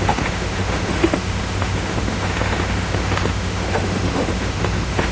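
Steady hiss and low hum of an old 1940s film soundtrack, with a few faint scattered clicks and knocks, more of them near the end.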